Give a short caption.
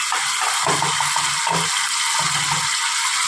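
Steel spoon stirring gathiya into tomato gravy in a small metal pot, scraping and clinking against the pot's sides in quick irregular knocks.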